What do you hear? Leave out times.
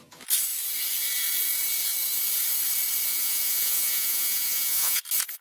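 Handling clicks and knocks as a core bit is fitted to a Hilti cordless drill.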